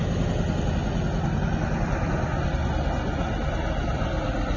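Diesel engine of a poultry transport truck running steadily as the truck moves slowly.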